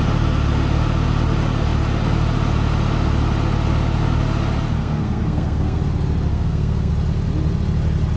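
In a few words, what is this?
car engine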